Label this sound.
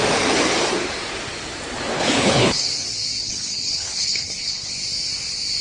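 ocean waves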